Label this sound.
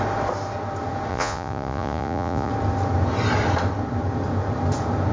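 glassblowing iron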